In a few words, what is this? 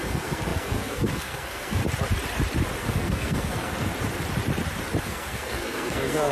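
elk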